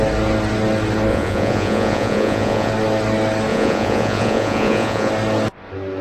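Indoor bicycle trainer running steadily under pedalling, a loud even whine-and-hum. Near the end the sound cuts off abruptly and picks up again slightly quieter, as at an edit.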